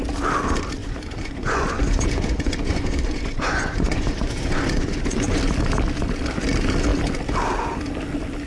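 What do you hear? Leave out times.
Diamondback Mission 1 mountain bike descending fast on a dirt singletrack: continuous wind rush and tyre noise, with frequent small rattles and knocks from the bike over bumps.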